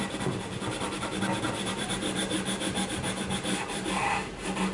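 Colouring pencil rubbing on paper in quick back-and-forth strokes as an area is coloured in.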